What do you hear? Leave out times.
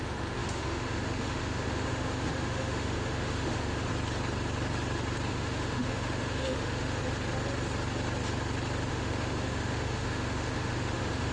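An engine idling with a steady, even drone.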